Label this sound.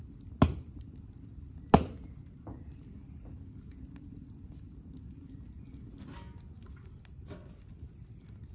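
wood fire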